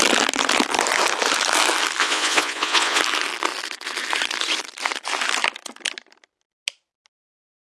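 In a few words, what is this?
plastic bottle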